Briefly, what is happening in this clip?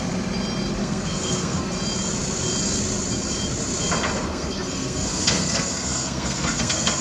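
Diesel dump truck engine running while its tipper bed is raised to dump dirt.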